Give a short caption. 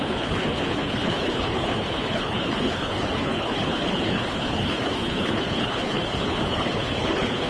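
Fast-flowing creek rushing over rocks through whitewater rapids: a steady, even rush of water.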